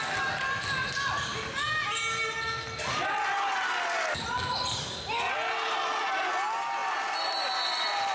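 Basketball being played on an indoor court: sneakers squeak in short chirps on the floor as players run, cut and stop, and the ball bounces, with voices of players and spectators in the hall.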